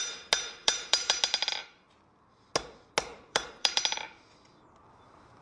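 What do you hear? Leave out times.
Hand hammer forging hot iron on an anvil.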